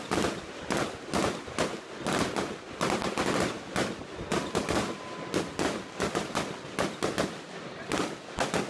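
Fireworks display going off: a rapid, uneven string of bangs from shells and rockets bursting, several a second.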